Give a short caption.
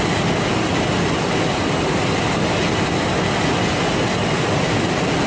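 Steady rushing airflow and engine drone of an aircraft in flight, heard from aboard, with a faint steady whine above it.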